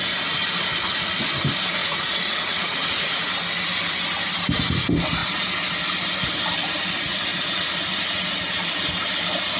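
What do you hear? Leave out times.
Water filling the drum of a Bendix 7148 washing machine, a steady rush of inflow. A few brief knocks sound over it.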